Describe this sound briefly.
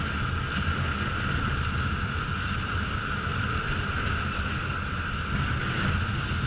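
Bajaj Pulsar RS200 motorcycle riding at highway speed.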